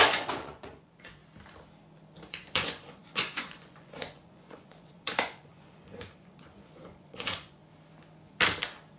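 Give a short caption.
Cofra rubber work boots stomping on a hard plastic toy on a tile floor: sharp plastic cracks, snaps and clicks.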